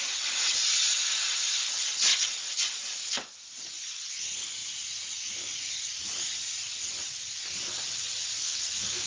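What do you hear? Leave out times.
Plasma cutter cutting a circle out of metal plate.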